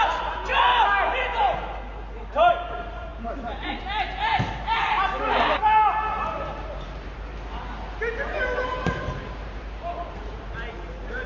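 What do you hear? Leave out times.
Pitch-side sound of a football match: men's voices calling and shouting on and off, with a few short thuds of the ball being kicked.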